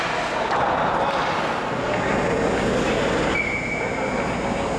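Many overlapping voices of a crowd chattering and calling out, echoing in an ice rink, with one high held tone, a shout or a whistle, about three and a half seconds in.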